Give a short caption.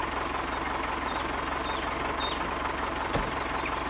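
A steady engine sound of the kind laid over model tractors.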